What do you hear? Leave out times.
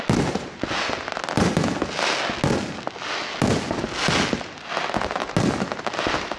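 Fireworks going off.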